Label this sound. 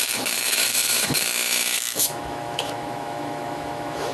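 TIG welder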